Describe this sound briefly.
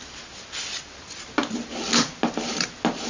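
Hand nail file rasping over artificial full-cover nail tips in runs of short back-and-forth strokes, stopping and starting, a few strokes louder than the rest.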